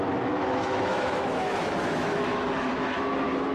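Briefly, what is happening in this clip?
Race truck engines running on a dirt oval track, a loud continuous drone whose pitch drifts gently up and down as the trucks circle.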